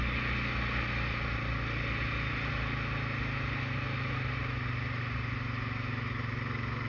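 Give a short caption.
ATV (quad bike) engine running steadily under way.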